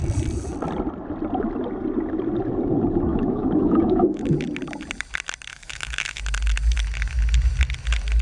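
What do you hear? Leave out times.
Sport-fishing boat under way: engine rumble and wake water rushing and splashing, with wind noise on the microphone.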